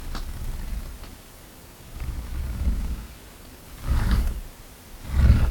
Sound effects > Objects / House appliances
Fingernails on bedside matt 2x slow 2x fast
2x slow scrapes and 2x fast scrapes. Recorded with a Zoom H1. The sound was very faint so I had to boost the volume and use noise reduction in Audacity.
Dare2025-08, fingernails, friction, matt, scrape, scrapping, soft